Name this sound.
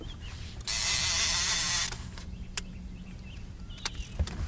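fishing reel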